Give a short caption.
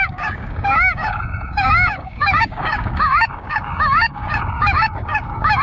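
Goose honking: a fast run of many overlapping honks, each rising and falling in pitch, with wind rumbling on the microphone.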